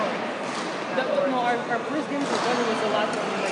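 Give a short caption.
Indistinct voices carrying through a large gym hall, with sharp clicks of badminton rackets striking the shuttlecock every now and then during a doubles rally.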